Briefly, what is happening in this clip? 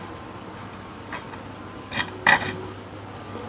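Scattered light clicks and taps of metal test probe tips touching a resistor's leads and the circuit board.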